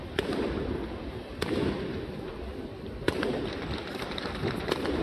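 Fireworks and firecrackers going off all around: a dense, continuous rumble of many explosions, with a sharp nearby bang about every one to two seconds.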